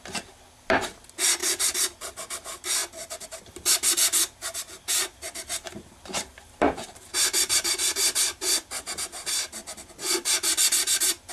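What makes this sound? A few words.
rubbing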